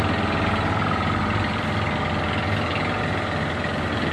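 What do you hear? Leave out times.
Fishing boat's engine running steadily with a low, even drone, with the wash of the sea alongside.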